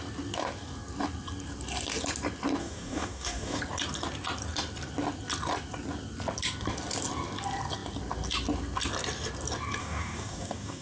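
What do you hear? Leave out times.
Close-miked chewing and biting as a person eats roast chicken and raw green chillies, with many sharp, irregular crunches.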